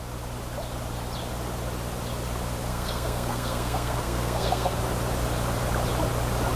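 Steady low hum under a hiss, slowly getting a little louder, with a few faint high ticks scattered through it.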